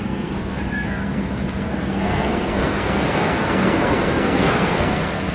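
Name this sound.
ocean waves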